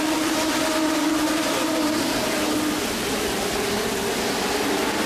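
A pack of Legends race cars running, heard as a faint, steady engine drone under hiss.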